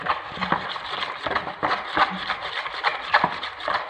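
Wire whisk beating a thin chickpea-flour batter in a plastic bowl: a quick, even run of light clicks and swishes, several strokes a second.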